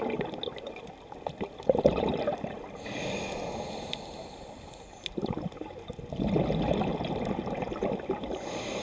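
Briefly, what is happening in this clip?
Scuba diver breathing through a regulator underwater: a short hissing inhale.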